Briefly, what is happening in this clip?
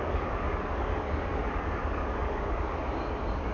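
Airbus A350-941 airliner's Rolls-Royce Trent XWB jet engines running as it rolls out along a wet runway after touchdown: a steady jet rumble with a faint constant hum.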